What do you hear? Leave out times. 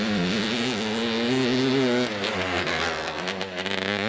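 1971 Suzuki TM400 Cyclone's single-cylinder two-stroke engine being ridden hard, its pitch rising and falling repeatedly with the throttle.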